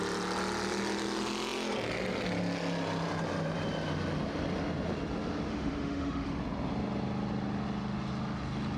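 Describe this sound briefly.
Vintage dirt-track race car's engine running hard as it laps the oval.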